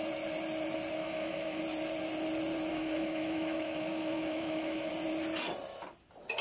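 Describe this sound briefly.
Uzor-N1 cold-forging machine's electric drive running as a steel bar is rolled through its bending rollers, with a steady high whine.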